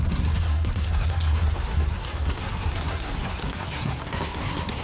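Heavy rain pelting a car's windscreen and body, heard from inside the car as a hiss of many small ticks over a deep rumble. The rumble eases about two seconds in.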